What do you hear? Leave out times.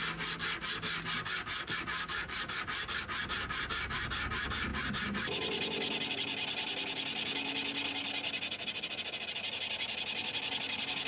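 A small abrasive block rubbed by hand in quick, even back-and-forth strokes along a steel knife blade, hand-sanding the blade's flat.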